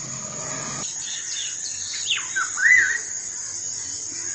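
Outdoor ambience of insects droning steadily in a high, even tone, with a bird calling a few quick falling notes and a short warbling phrase around the middle.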